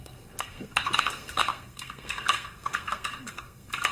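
Typing on a computer keyboard, fairly faint: short irregular runs of keystrokes with small pauses between them.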